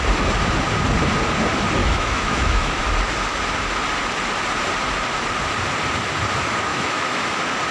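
Heavy downpour of rain pouring steadily as a dense hiss, with a deep low rumble that fades out about two and a half seconds in.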